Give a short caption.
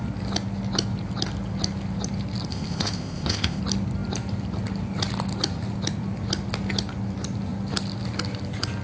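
Cats crunching dry kibble: many short, crisp crunches at an irregular pace, over a steady low hum.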